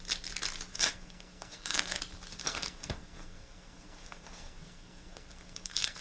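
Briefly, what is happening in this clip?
Trading-card pack wrappers being torn open and crumpled by hand.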